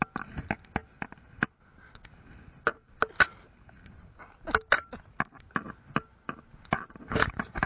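A string of sharp, irregular clicks and knocks, several a second, with the loudest about three and a half seconds in.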